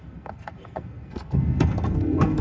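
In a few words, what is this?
car bumper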